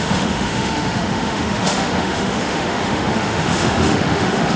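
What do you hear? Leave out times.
Container freight train's loaded flat wagons rolling past on the adjacent track: a steady rumble and rattle of wheels on rail, with scattered sharp clicks throughout.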